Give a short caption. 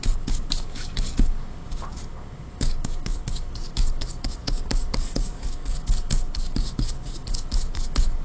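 Flat paintbrush loaded with acrylic paint scrubbing and scratching across paper in many short, irregular strokes.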